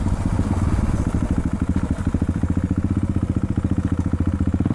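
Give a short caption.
KTM Duke 390's single-cylinder engine running through an aftermarket exhaust, loud and pulsing at low revs as the bike slows.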